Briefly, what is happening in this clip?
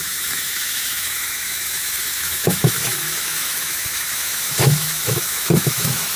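A can of cherry vanilla cola being handled and opened: a run of clicks and taps.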